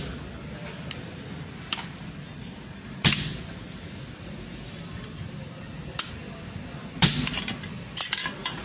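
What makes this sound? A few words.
hammer on anvil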